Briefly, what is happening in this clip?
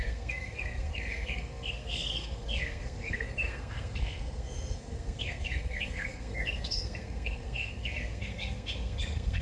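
Several songbirds chirping and trilling in woodland, short calls overlapping all the way through, over a low rumble that comes and goes.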